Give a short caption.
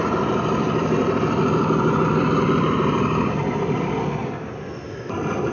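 Recorded Class 47 Sulzer 12LDA28 diesel engine sound played by an O gauge model locomotive's DCC sound decoder through a large passive radiator speaker, running continuously as the model moves.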